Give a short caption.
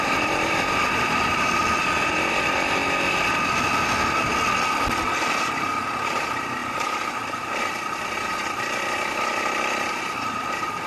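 Dirt bike engine running steadily while riding a dirt trail.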